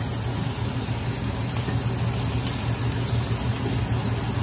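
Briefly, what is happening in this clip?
Salmon fillets sizzling steadily in hot oil in a stainless-steel sauté pan, with a steady low hum underneath.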